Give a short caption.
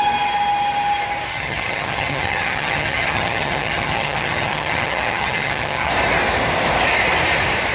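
Indian Railways passenger train passing at speed close to the platform.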